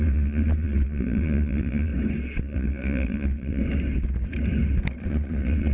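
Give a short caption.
Mountain bike rolling fast over a dirt trail, heard from a camera mounted on the bike: a loud, steady rumble of the tyres and the rattling frame, with wind buffeting the microphone.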